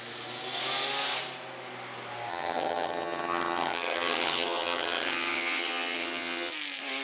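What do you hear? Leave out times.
Rally car engine, not yet in sight, revving hard up through the gears as it approaches along the stage. The pitch climbs again and again, each climb cut short by a sudden drop at a gear change or lift, and the sound swells and fades as the car winds along the road.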